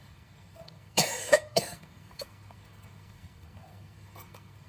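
A person coughs, a short double cough about a second in; otherwise only a few faint ticks over low background noise.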